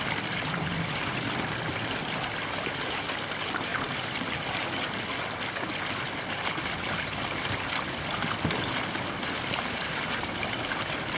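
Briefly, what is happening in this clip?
Steady rushing background noise like running water, with a few faint short ticks.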